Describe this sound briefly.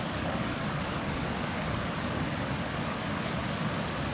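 Steady rushing of a small waterfall cascading over rocks into a pool.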